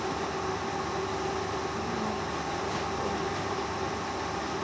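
Metal-working lathe running steadily with an even machine hum and a constant tone.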